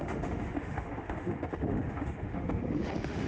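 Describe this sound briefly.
Mountain bike riding fast down a trail covered in dry leaves: tyres rolling and crunching through the leaf litter over a steady low rumble, with a rapid clatter of knocks and rattles from the bike over bumps.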